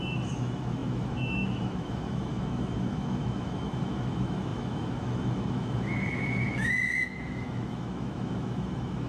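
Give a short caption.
Double-deck electric train standing at an underground platform with its doors open, its equipment humming steadily.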